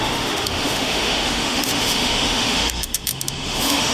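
Steel handcuffs ratcheting shut on a wrist: a quick run of about six sharp metallic clicks about three seconds in, over steady vehicle noise.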